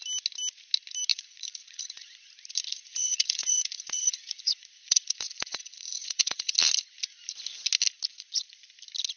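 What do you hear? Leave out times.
Electric welding arc crackling and spitting in short bursts as a steel car body repair panel is stitch-welded along its seam.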